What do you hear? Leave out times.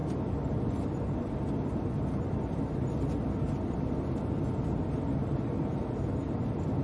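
Airliner cabin noise in flight: the steady low rumble and hiss of the engines and the airflow over the fuselage.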